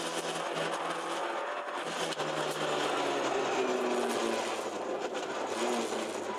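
Car engine and road noise heard from inside the cabin while driving; the engine note falls in steps in the second half as the car slows.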